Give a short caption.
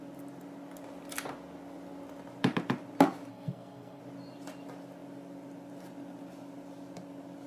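A smartphone handled and set down on a wooden table.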